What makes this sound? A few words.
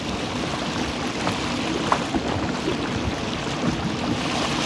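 wind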